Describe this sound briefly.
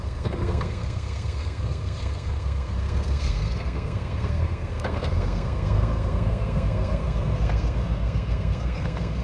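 Diesel engines of tipper trucks and a JCB backhoe loader running with a steady low rumble.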